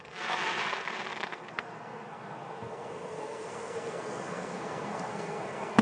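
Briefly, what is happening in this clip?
Aerial fireworks shells bursting.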